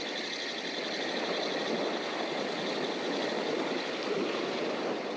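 Spinning reel cranked to retrieve a lure, its gears whirring in a quick even rhythm over the steady wash of small surf waves; the reeling stops near the end.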